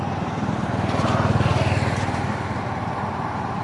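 A motor vehicle's engine passes by, growing loudest about one and a half seconds in and then fading, over steady outdoor background noise.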